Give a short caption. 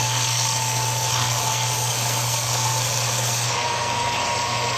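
Benchtop belt sander running steadily while a wooden spatula is held against the belt: a steady motor hum and high whine under a rough sanding hiss. The whine dips slightly in pitch now and then.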